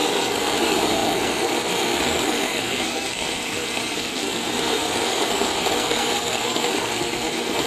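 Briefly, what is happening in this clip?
Hago siphon-nozzle oil burner firing: a steady, loud roar of the burning oil spray from the burner tube, with only small rises and falls in level.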